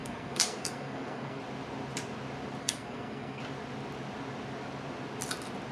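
Sharp snaps and cracks of cooked snow crab leg shells being broken open by hand, about half a dozen, the loudest about half a second in, over a steady low hum.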